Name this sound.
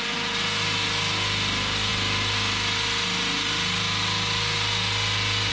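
hammer drill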